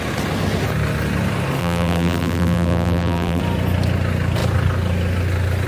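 A motor vehicle's engine running close by, a steady low hum that grows a little louder about half a second in.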